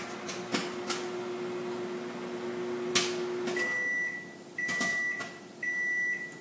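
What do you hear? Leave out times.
Over-the-range microwave oven running with a steady hum and a few scattered pops of popcorn.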